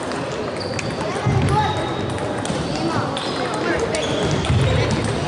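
Table tennis balls clicking off bats and tables, many rallies at once at scattered, irregular times, in a large hall, over a background of voices.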